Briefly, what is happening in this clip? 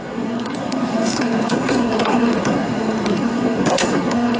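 Screwdriver clicking and scraping against metal as it pries at a small cap behind a nut on a motorcycle's rear shock mount.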